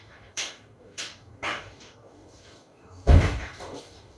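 A single dull thump about three seconds in, with a few faint knocks before it.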